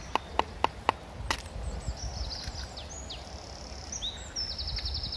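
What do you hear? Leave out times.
Woodland birds singing, several high rapid trilled phrases repeated over a steady low background rumble.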